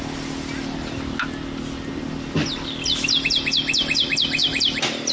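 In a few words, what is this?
bird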